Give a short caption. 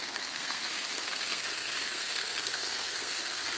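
A small waterfall splashing in thin streams onto rocks and a shallow pool, a steady hiss of falling water.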